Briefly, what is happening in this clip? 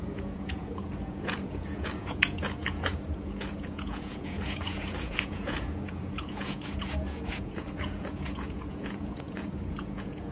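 A person biting and chewing pieces of mango, with many small mouth clicks over a steady low hum.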